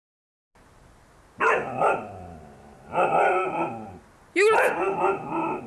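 Siberian husky howling in a 'talking' way: two short sharp barks a little under two seconds in, then two longer drawn-out calls that bend in pitch.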